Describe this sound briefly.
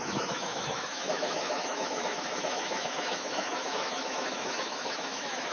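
Plasma torch on a CNC gantry cutting machine cutting steel plate: a loud, steady high-pitched hiss from the arc.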